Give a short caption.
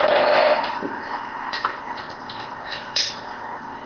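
Metal tools clinking and clanking against copper pipe fittings while they are worked with pliers.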